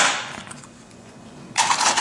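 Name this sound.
impact driver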